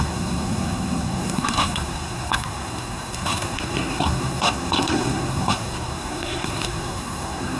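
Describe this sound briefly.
Light, irregular clicks and taps of metal tweezers picking up and setting down tiny lock pins in a pin tray.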